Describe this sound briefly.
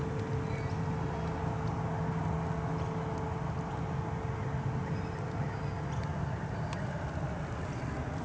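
Steady low outdoor background rumble with a few faint clicks.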